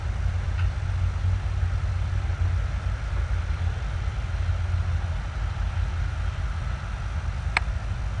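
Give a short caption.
Leopard 2A6 tank's MTU V12 diesel engine running at a steady deep rumble.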